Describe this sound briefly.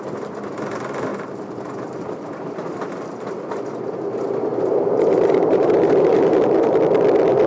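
Airliner cabin noise on the runway during landing: a steady rumble of engines and rolling wheels.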